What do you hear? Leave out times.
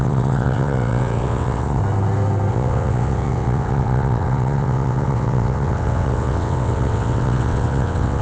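Small Yamaha scooter engine running under way.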